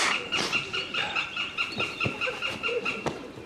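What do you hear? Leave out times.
Wordless vocal noises from a man.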